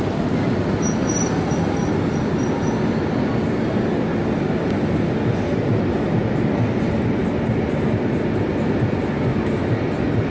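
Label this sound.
ambient noise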